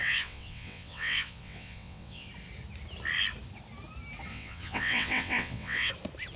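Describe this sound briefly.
Call ducks and a domestic goose calling.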